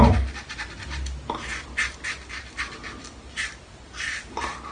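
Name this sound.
safety razor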